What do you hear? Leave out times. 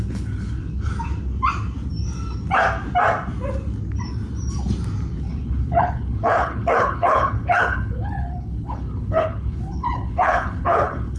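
A dog barking in short clusters of two to four barks, repeated several times with pauses between, over a steady low hum.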